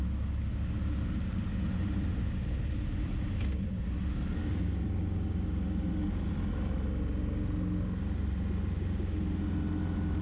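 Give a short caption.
Harley-Davidson Road King's V-twin engine running as the motorcycle rides along, heard from a camera mounted low by the front wheel, with wind and road noise.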